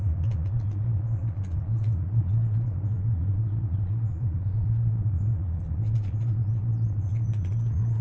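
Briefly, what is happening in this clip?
A steady low mechanical hum runs throughout, with scattered short clicks and a few faint high bird chirps.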